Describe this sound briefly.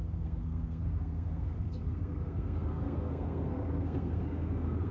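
Gas lawn mower engine running steadily, slowly growing louder as it comes closer.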